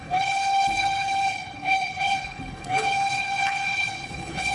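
Bus air horn sounding one steady high note in a rhythm of long blasts broken by short dips, over low street traffic noise.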